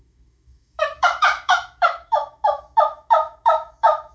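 Wing Wood turkey yelper call played in a run of hen yelps: after about a second of quiet, some fourteen evenly paced notes, about three a second, the first few the loudest.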